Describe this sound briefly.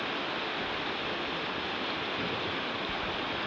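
Steady rushing of a fast whitewater river's current.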